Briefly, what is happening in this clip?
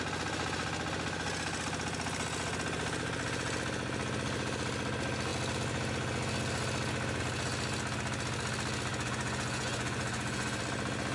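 Mini auto rice mill running under load while milling paddy: a steady mechanical drone with a constant hum.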